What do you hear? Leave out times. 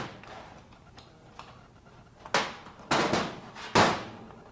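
Sharp knocks and clunks of a gas water heater control valve's metal body being handled on the worktop while its pilot fitting is worked loose.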